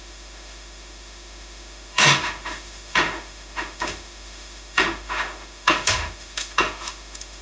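Irregular knocks and clacks of a Malyan M180 3D printer's build plate being pushed and rocked by hand, about eight of them starting some one and a half seconds in, the first the loudest. The plate is loose, with a lot of wiggle in its mount.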